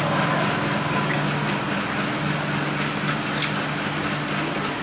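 A steady low mechanical hum, with a few faint ticks.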